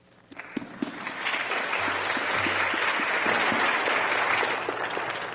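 Congregation applauding: the clapping starts about half a second in, swells, and dies away near the end.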